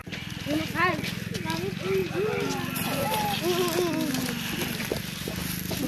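People talking in high voices, with a steady low hum underneath.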